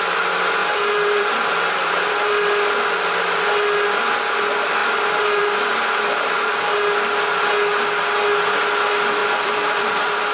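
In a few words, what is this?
CNC router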